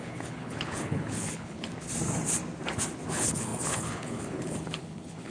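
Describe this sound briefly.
Footsteps on carpet with rustling handling noise, as irregular soft clicks and hissy rustles.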